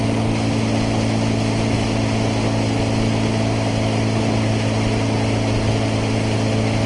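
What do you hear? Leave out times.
Bass boat's outboard motor running steadily at speed, a constant engine hum under an even rush of wind and water.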